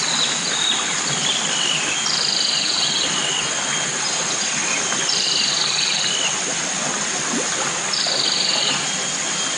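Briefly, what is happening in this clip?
Outdoor animal chorus: a steady high insect drone.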